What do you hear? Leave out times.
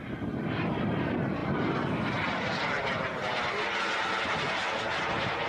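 Radio-controlled model jet flying past overhead.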